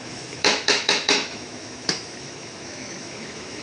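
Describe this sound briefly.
A spatula stirring in a metal wok of simmering vegetables and meat, knocking and scraping against the pan in a series of sharp clanks.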